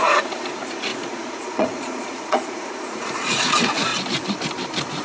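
Metal camp cookware being handled: a sharp clink a little under one and a half seconds in, a lighter clink shortly after, and a brief scrape of metal on metal around three and a half seconds in, as a mess tin is shifted on a small stove.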